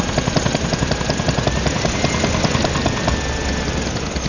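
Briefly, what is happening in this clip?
An engine running with a rapid, even putter, its pitch rising and falling as it revs up and down several times.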